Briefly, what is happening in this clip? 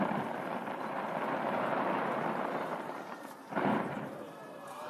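Fireworks bursting.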